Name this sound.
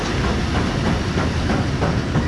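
train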